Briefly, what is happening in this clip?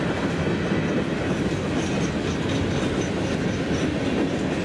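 Freight train cars rolling past: a steady rumble of steel wheels on rail with a running clickety-clack as the trucks cross rail joints.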